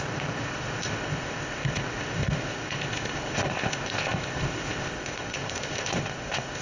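Small clicks and taps of a 9-volt battery being snapped onto its clip and pressed into a plastic battery compartment, then the plastic compartment cover sliding shut. The sharpest click comes about five and a half seconds in.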